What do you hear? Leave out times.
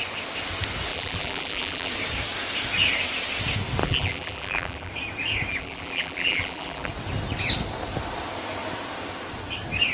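Strong wind gusting through trees, buffeting the microphone in uneven low rumbles, while a bird chirps again and again.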